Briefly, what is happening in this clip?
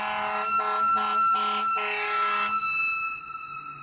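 A fire engine's air horns blast in quick repeated pulses over a mechanical siren held at full pitch.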